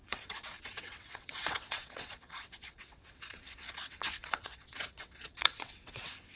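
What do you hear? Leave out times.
Small piece of gel-printed paper being torn by hand along its edges: quiet, intermittent short rips and paper rustles.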